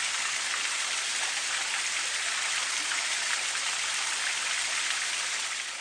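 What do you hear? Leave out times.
Steady rushing-water hiss.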